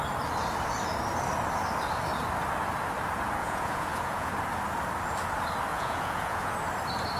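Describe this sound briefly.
Steady background noise with faint, high, twittering calls of small songbirds a few times.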